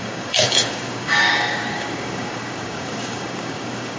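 Small handling clicks from a plastic model kit and its cement bottle: a sharp double click about half a second in, then a short squeaky rasp a second later and a faint tick near three seconds, with near silence between.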